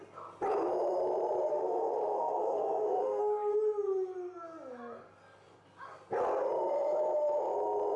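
Large black dog, left alone at home, howling: two long howls of several seconds each with about a second between them, the first sliding down in pitch as it fades and the second falling away at the end.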